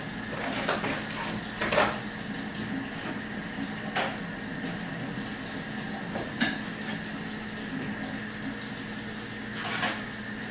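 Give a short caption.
Steady background hum with about nine short, sharp clinks and knocks at irregular intervals.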